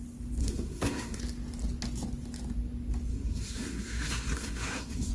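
Hardcover picture book being handled and its front cover opened: faint paper and cover rustling with a few soft clicks, a sharper one about half a second in and more rustling near the end, over a faint steady hum.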